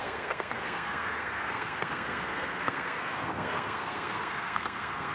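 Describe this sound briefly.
Intermodal freight train rolling by.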